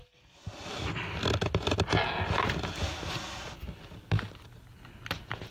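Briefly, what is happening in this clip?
Handling noise of a charger cable and phone close to the microphone.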